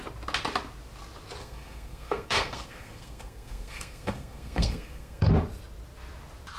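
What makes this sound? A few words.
toothbrush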